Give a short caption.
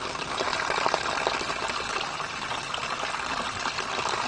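Water pouring steadily from a bamboo pipe into upright bamboo tubes, a continuous splashing trickle.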